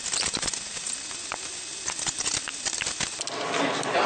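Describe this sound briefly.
Spoon scraping and tapping as tomato sauce is spread over stretched pizza dough on a wooden peel.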